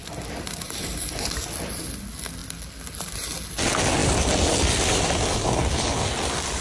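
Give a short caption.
Open fire crackling with scattered pops.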